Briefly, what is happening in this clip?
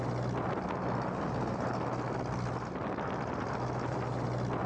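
The inboard Mitsubishi 4D31 four-cylinder diesel of a small wooden cargo boat running steadily under way, a constant low hum under the rush of wind and bow spray.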